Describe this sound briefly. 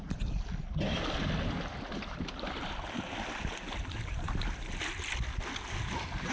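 Wind buffeting the microphone over the rush and slosh of sea water along the hull of a Contessa 26 sailing yacht under way.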